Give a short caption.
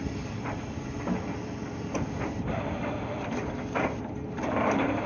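Truck-mounted borewell drilling rig running steadily, its engine note constant, with scattered metallic knocks from drill rods being handled.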